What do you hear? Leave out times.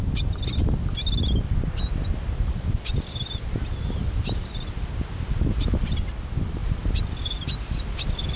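Gulls calling over and over in short high squeals, over a loud steady low rumble of wind and surf.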